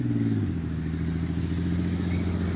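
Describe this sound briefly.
Challenger 1 main battle tank's Condor V12 diesel engine running under load as the tank drives.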